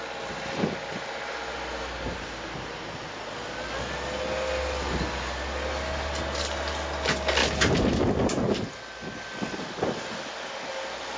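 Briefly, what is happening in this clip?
Wind noise on the microphone over outdoor vehicle sounds.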